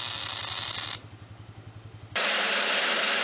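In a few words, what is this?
welder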